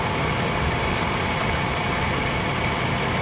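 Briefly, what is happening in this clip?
Steady outdoor background noise with a low rumble and a faint steady high tone.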